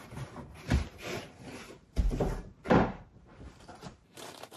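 A cardboard box is slid away from a plastic-wrapped backpack on a wooden table: intermittent scraping and rustling, with a light knock about a second in and a sharper, louder knock about three seconds in.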